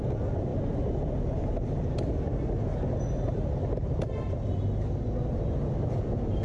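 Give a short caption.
Wheelchair wheels rolling over paving stones: a steady low rumble with a couple of sharp clicks from bumps along the way.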